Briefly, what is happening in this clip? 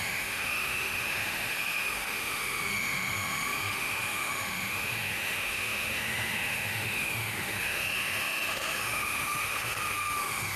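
Electric hand mixer running continuously, its beaters churning a thick batter of eggs, flour, diced pancetta and cheese. The motor's steady whine slowly drops in pitch.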